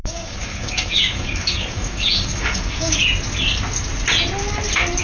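Sausages frying in a little oil in a steel wok, a steady light sizzle with small crackles. Metal tongs click against the wok a couple of times near the end.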